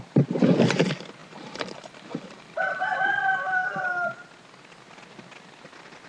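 A rooster crows once, a single call of about a second and a half that falls a little in pitch at the end. Before it, about half a second in, a burst of knocks and rustling as the camera is moved.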